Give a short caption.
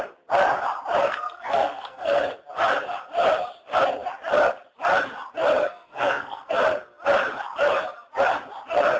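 A crowd of men chanting in unison, one short repeated devotional phrase after another in a fast, steady rhythm with a brief break between each chant.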